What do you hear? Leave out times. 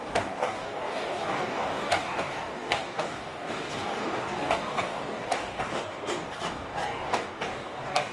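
An Odakyu Romancecar electric train pulling out of an underground station.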